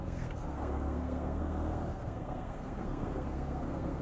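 Yamaha MT-15's 155 cc single-cylinder engine running as the motorcycle accelerates under way, with a short dip about two seconds in.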